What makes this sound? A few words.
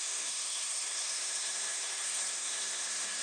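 vacuum cleaner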